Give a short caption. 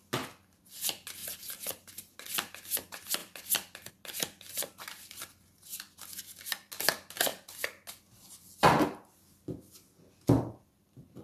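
A tarot deck being shuffled by hand: a rapid patter of card clicks in three long runs.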